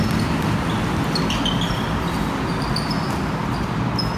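Steady background noise of a pickup basketball game, with a scatter of short, high sneaker squeaks on the court floor.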